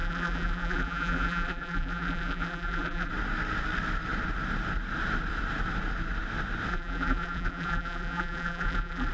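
Honda dirt bike running steadily at road speed, heard from a helmet-mounted camera with wind rushing over the microphone. The sound is an even roar with no sudden changes.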